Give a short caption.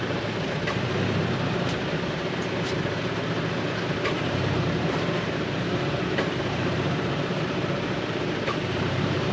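Toyota Tacoma's engine running steadily at low speed as the pickup crawls along a rocky off-road trail, with a few faint clicks.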